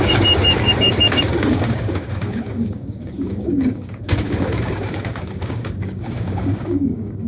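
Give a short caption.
Domestic pigeons cooing.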